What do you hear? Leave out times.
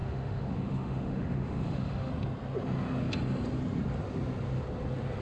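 A steady low engine drone under a haze of outdoor noise, with a few faint clicks.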